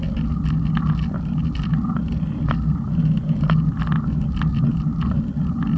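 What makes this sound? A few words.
riding noise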